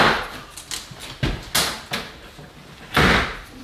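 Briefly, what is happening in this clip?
Scattered knocks, clicks and clatter of a pre-hung wooden door being handled and fitted into its rough opening.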